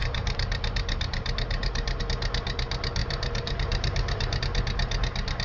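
Diesel engine of a Hunslet four-wheel diesel-mechanical shunting locomotive running under load, with a steady, rapid exhaust beat of about ten pulses a second.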